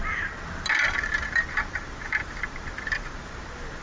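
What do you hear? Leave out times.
Scattered light clinks and taps of corroded metal on stone as an old gun with a rusted lock and wooden stock, a magnet-fishing find, is handled and picked up off the stone canal edge.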